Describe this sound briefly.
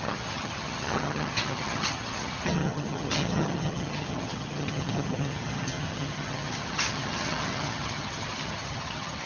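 Thunderstorm: heavy rain falls steadily, with sharp taps of drops striking nearby surfaces.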